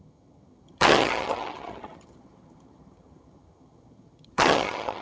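Two shots from a revolver, about three and a half seconds apart, each with a short echoing tail.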